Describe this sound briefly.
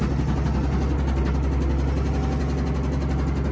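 Komatsu WA180 wheel loader's diesel engine running steadily, heard from inside the cab. The owner says the engine has a rod knock.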